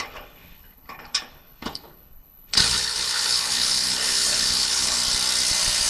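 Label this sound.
impact wrench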